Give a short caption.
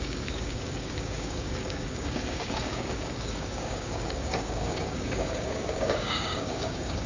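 Insects in the grass making one steady, unbroken high-pitched trill, over a faint low rumble, with a few soft taps and rustles.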